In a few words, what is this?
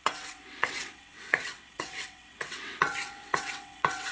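spatula on pot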